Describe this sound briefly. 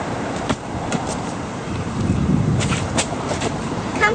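A clear inflatable beach ball being kicked around on concrete: a handful of sharp, light slaps scattered through, over a steady outdoor background rumble.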